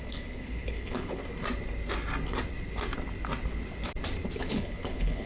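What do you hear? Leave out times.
Close-miked eating by hand: wet chewing and lip smacks on a mouthful of butter chicken gravy, in a run of short irregular clicks, over a faint steady high tone.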